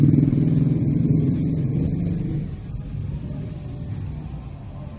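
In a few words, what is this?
vehicle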